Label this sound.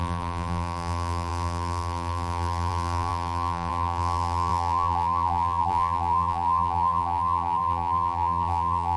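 siren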